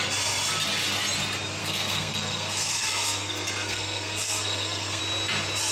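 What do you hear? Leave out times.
Stick (arc) welding on a steel frame: short bursts of crackling arc hiss as tack welds are struck, over a steady low hum.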